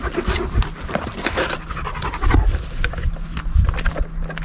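A dog panting, with a few light clicks and rattles mixed in.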